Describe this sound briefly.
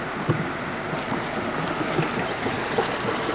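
A car being driven hard through a burnout.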